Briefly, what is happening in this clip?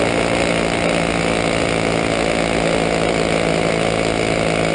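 Champ kart's engine running hard at near-constant high revs, close up from an onboard camera mounted on the kart, its pitch holding almost level lap after lap.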